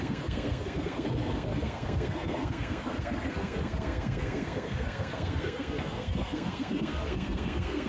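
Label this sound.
wind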